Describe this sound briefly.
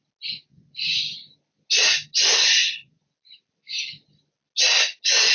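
A woman's forceful, audible breathing in a yoga breathing exercise (kriya).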